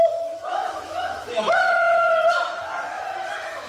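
A high voice through a handheld microphone holding long notes, sung or called out, with a short break before a second, higher held note about halfway through.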